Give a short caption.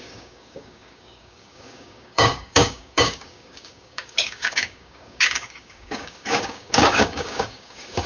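Eggs being cracked against a mixing bowl and dropped in, with short, sharp taps and clinks that come in small clusters with quiet gaps between them.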